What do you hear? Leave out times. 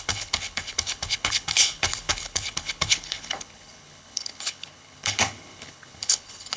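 A flat glue brush scratching and dabbing over chipboard and paper in quick, irregular strokes, with hands handling and pressing down paper.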